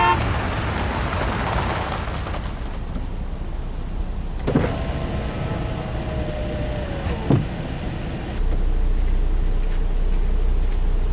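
A car's electric power window running for about three seconds, its motor whine sinking slightly in pitch, and stopping with a clunk as the glass reaches the end of its travel. After that a steady low engine rumble.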